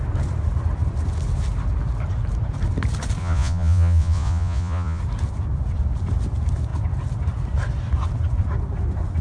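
Two dogs, a young husky and a tan-and-white dog, play-fighting in dry grass: scuffling with many quick clicks and rustles, over a steady low rumble.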